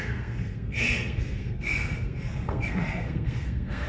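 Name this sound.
breathing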